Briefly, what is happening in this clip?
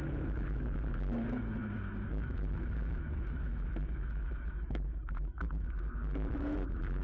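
Steady wind rumble on the microphone of a camera on a moving fat-tyre electric bike, mixed with road noise, loud throughout.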